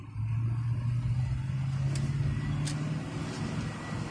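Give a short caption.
Vehicle engine pulling away and accelerating, heard from inside the cab.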